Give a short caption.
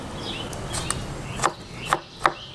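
Knife chopping pickled cucumbers on a wooden cutting board: runs of sharp strikes.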